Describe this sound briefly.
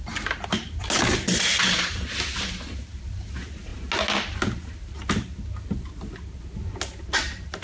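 Plastic clicks, knocks and handling noise of a syringe being fitted into a syringe pump's clamp and plunger holder.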